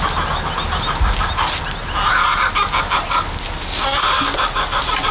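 Blue Andalusian rooster clucking, with two longer drawn-out calls about two and four seconds in.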